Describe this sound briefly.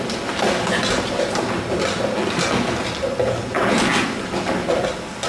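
Wooden chess pieces being set down on the board and the chess clock's buttons being pressed in a fast blitz game: a string of short sharp knocks and clicks at an uneven rhythm.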